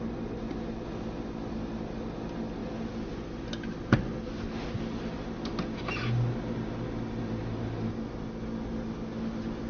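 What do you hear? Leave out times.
Steady low electrical hum.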